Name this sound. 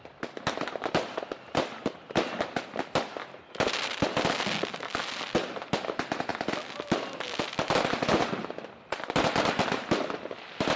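fireworks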